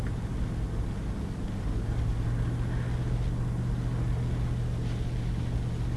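Pickup truck driving at a steady speed on a wet dirt road, heard from inside the cab: a steady low engine drone with road noise from the tyres.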